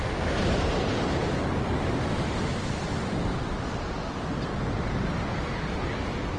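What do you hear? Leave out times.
Steady rushing of wind on the microphone mixed with surf washing and foaming against the jetty, heavy with low rumble.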